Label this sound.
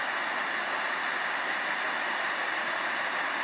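fumarole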